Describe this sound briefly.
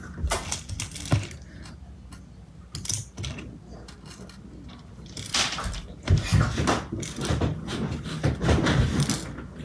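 Small clay beads and a clear plastic compartment organizer box clicking and rattling as they are handled and sorted: irregular clicks and short rattles with quieter gaps between them.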